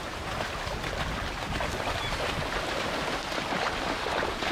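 Feet splashing and sloshing through shallow seawater while wading, an irregular crackle of splashes that thickens in the second half, over wind rumbling on the microphone.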